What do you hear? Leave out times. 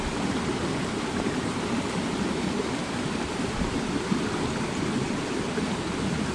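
Shallow forest stream running over rocks in a small cascade.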